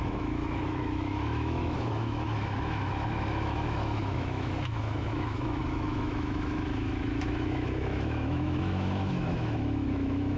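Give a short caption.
Royal Enfield Himalayan's 411 cc single-cylinder engine running under way as the motorcycle is ridden off-road.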